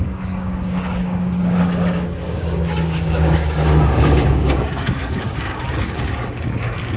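Single-engine propeller fighter flying past, its piston-engine drone loudest about halfway through and dropping in pitch as it goes by.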